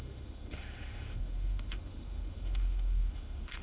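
Low rumble of a car's engine and tyres heard from inside the cabin as it creeps through a snowy parking lot, briefly louder about three seconds in, with a short hiss about a second in and a few light clicks.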